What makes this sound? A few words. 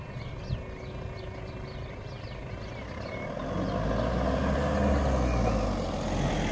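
car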